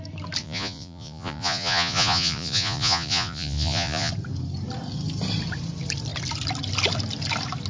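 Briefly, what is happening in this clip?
Muddy water sloshing, trickling and dripping as it is scooped from a plastic tub with a steel bowl and poured, decanting the water off settled soil.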